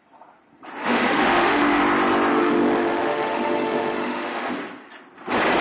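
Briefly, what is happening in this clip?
QT4-24B semi-automatic fly ash block machine at work: scattered metal clanks and knocks from its moulds, levers and pallets.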